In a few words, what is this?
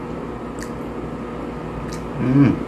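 person eating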